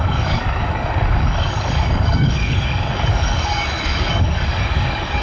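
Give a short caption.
A Class 37 diesel locomotive hauling coaches, its engine rumbling as it works round a tight curve.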